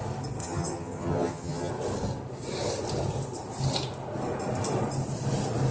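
Cotton cloth rustling and swishing in irregular bursts as a large piece of stitched fabric is gathered up and lifted by hand.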